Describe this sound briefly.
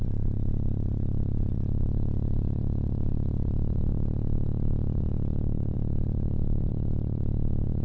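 Car-audio subwoofers (four 12s, two 15s and an 18) playing loud bass test tones.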